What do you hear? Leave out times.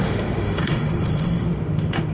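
Plastic marble-run track pieces clicking and rattling as they are pushed together by hand.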